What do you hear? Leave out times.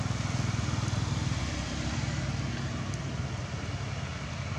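Motor traffic.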